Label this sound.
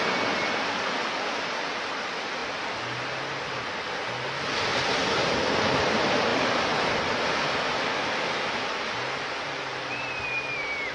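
ocean waves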